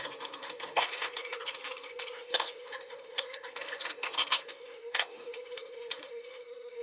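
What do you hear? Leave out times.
Steel forge parts clinking, knocking and scraping as they are handled and fitted.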